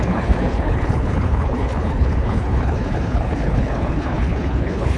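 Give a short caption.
Street traffic: a steady noise of cars driving past on the road.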